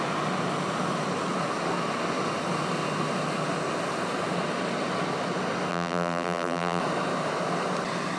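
Airbus A321 jet engines running at taxi idle: a steady, even rumble and rush with a faint high whine.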